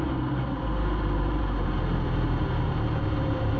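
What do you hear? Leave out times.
Desert off-road race car running on a dirt road, heard from inside the cab.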